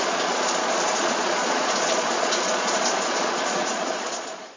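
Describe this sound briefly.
Shower running behind a closed curtain.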